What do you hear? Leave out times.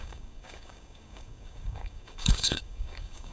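Footsteps crunching and scuffing through dry leaf litter on orchard ground.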